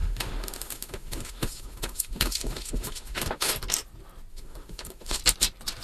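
Plastic Lego bricks being unsnapped and pulled off a mould box around a set silicone mould, giving many quick, irregular clicks and clacks.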